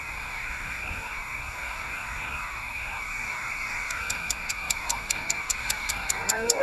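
A steady high hiss of night-time ambience. About four seconds in, a regular clock-like ticking begins, about four ticks a second. Near the end, dogs begin to howl, their wavering calls rising in loudness.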